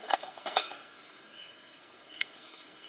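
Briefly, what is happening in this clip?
Insects chirping steadily: a continuous high buzz with short, evenly repeated chirps, broken by irregular sharp clicks and taps.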